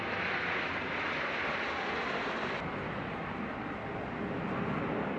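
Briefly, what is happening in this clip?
Kawasaki T-4 jet trainer flying past, with loud, steady jet-engine noise.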